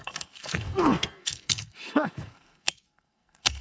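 A man groaning and grunting with effort, three straining groans that fall in pitch, about a second apart, as he hangs his weight on a pole axe's bent steel handle. Short sharp knocks come in between.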